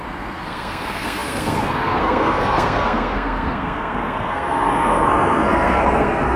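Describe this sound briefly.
City road traffic: cars passing one after another, their engine and tyre noise swelling and fading several times over a low rumble.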